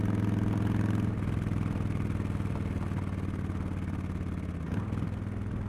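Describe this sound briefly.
Harley-Davidson Street Bob 114's Milwaukee-Eight V-twin, breathing through a Cobra Neighbor Hater slip-on exhaust, running steadily under way.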